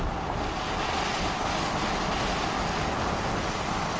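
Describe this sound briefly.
Steady wind buffeting the microphone at an open car window, over a low vehicle rumble.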